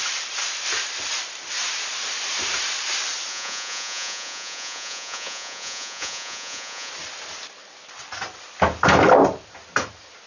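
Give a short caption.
Dry wood shavings hissing and rustling as they are pushed and spread by hand between floor joists.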